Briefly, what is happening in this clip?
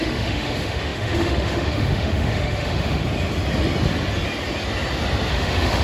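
Florida East Coast Railway freight cars rolling past close by: a steady, loud rumble of steel wheels on the rails.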